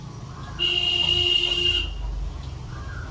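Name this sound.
tone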